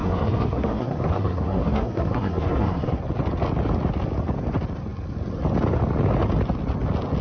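Royal Enfield motorcycle under way: engine running under road noise, with heavy wind buffeting on the microphone.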